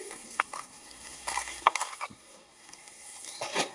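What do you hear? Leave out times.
Hands crushing and crumbling lumps of dry, gritty sand-cement in a plastic tub: a run of short crunchy crackles as the lumps break and the grains fall.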